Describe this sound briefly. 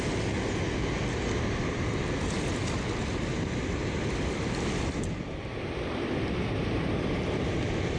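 Steady rush of water pouring through a dam's open spillway gates, with wind buffeting the microphone.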